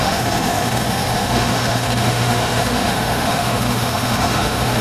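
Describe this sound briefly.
Stick-welding arc crackling and hissing steadily as a bead is run on a 3-inch schedule 40 pipe-to-flange joint with 1/8-inch Fleetweld 5P+ (E6010) rod at about 124 amps. A steady engine hum runs underneath.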